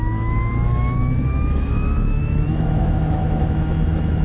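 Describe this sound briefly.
A self-launching glider's motor starting and spooling up for the takeoff run.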